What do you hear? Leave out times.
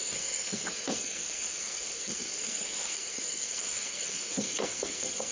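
Woodwork at a camp by a stream: scattered single sharp knocks and a brief scrape.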